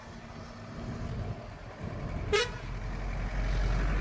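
A single short vehicle horn toot about two and a half seconds in, over a steady low rumble of wind on the microphone that grows louder from that point as the bicycle rides along the road.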